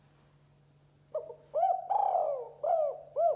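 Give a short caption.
Spotted dove (tekukur) cooing: two phrases of five coos each, the third coo in each phrase the longest.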